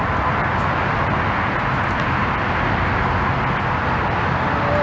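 Steady background noise of road traffic at an even level, with no distinct event standing out.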